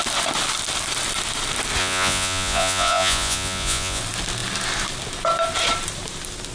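Zucchini pancakes sizzling in hot oil in a frying pan, with a silicone spatula clicking and scraping against the pan several times as the pancakes are lifted out.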